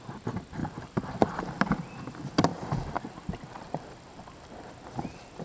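Goats butting and nosing a plastic tub lying on its side: irregular hollow knocks and clacks, thickest in the first few seconds and then thinning out.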